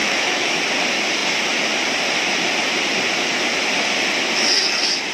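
Steady rushing of river rapids over rocks, with a brief high chirp a little before the five-second mark.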